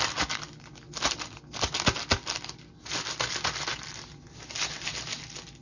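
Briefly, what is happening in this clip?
Plastic-backed adult diaper (ABU Bunnyhopps) crinkling and rustling as it is handled close to the microphone, in irregular bursts with sharp crackles.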